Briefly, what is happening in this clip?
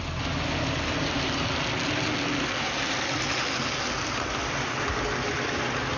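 OO gauge model train running along the track.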